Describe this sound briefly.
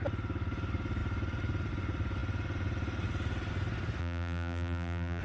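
Kawasaki Vulcan S 650 parallel-twin motorcycle engine running at a steady speed, with no revving.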